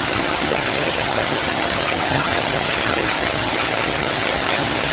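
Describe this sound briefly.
Tropical rain falling steadily, an even, dense hiss of water.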